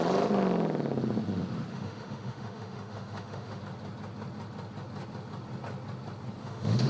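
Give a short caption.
Dodge 360 V8 of a 1971 Dodge Charger idling and blipped through about half a dozen revs, heard close to the exhaust tailpipes. Each blip rises in pitch and falls back to a steady idle.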